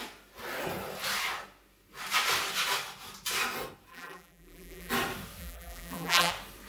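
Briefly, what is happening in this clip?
Wooden oven peel scraping across the floor of a wood-fired oven as clay cooking pots are slid onto it: a series of separate rasping scrapes, about eight in all.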